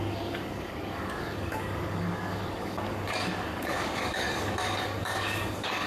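A run of about eight light clicks and clinks over the last three seconds, over a faint low hum.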